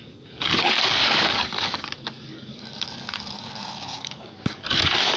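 Close rustling and scraping of hands handling things right at the microphone, in two loud noisy bursts with a few sharp clicks between them.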